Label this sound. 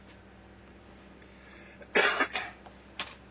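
cough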